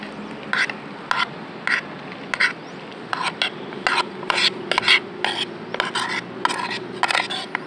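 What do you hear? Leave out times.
Metal spoon scraping and clinking against a metal camping pot as fried rice is scooped out and served.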